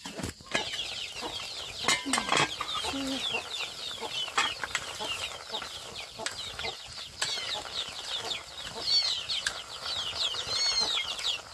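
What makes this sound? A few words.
chicken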